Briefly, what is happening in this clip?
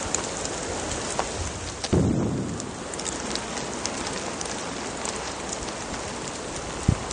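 Steady rain with many sharp drop hits, and three brief low rumbles.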